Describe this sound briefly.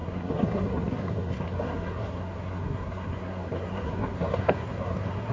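Caterpillar 120H motor grader's diesel engine running steadily under load while it works the road.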